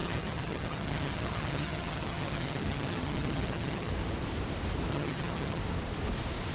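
Waterfall pouring into a pool, a loud, steady rush of falling water.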